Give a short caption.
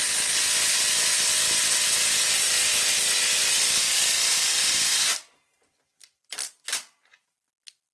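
Milwaukee M18 FUEL Stubby cordless impact wrench hammering steadily as it drives a hex-head lag screw down into a wooden post.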